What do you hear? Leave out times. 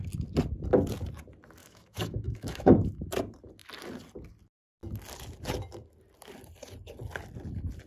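Hands squeezing, poking and stretching a thick glossy slime in a glass bowl.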